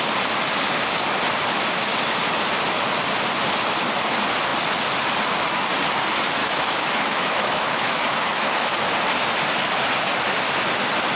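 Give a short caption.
Iwatani-Primus P-153 gas canister stove burning with a steady hiss under a pot of water that is close to the boil.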